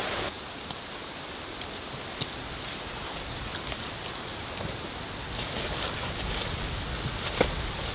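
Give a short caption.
Steady rain.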